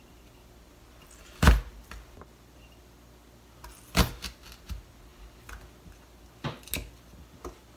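A few sharp knocks and light taps of a small metal vegetable cutter and carrot slices against a plastic cutting board, as flower shapes are stamped out of carrot rounds. The loudest knock comes about one and a half seconds in, with others near the middle and near the end.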